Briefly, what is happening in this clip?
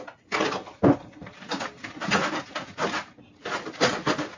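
Hands kneading and squeezing fluffy slime in a glass bowl: a quick, irregular run of sticky squelches and pops, with small knocks against the glass.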